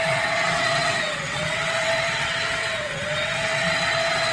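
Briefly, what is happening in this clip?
Multipro ESP-800JY electric spray gun running while spraying wall paint: a steady motor whine over a broad hiss of air and paint.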